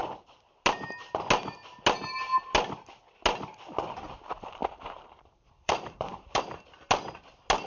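Pistol shots fired rapidly at steel targets, about nine in all: a string of five roughly two-thirds of a second apart, a pause of about two seconds, then four more. Hit steel plates ring with a clear metallic tone after shots in the first string.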